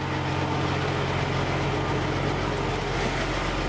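Semi truck's diesel engine idling close by, a steady noise with a low hum. At the very end a cab door shuts with a thud and the engine sound turns muffled.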